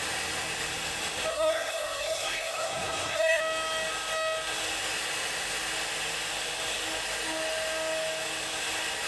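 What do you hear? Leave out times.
CNC router spindle running, its carving bit cutting an ornamental relief into wood: a steady loud hiss under a constant hum.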